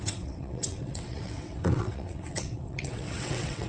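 Close-up eating sounds: chewing and licking sauce off fingers, with scattered small mouth clicks and smacks. One sharper knock comes about two seconds in.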